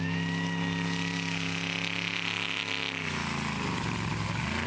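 Off-road race truck's engine running hard as it passes close by. The engine note holds steady, drops in pitch about three seconds in, then climbs back up near the end.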